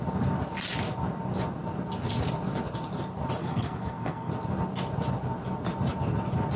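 Close-up chewing of a mouthful of raw pak choi leaf, with wet crunches and crisp snaps. The loudest snap comes about half a second in.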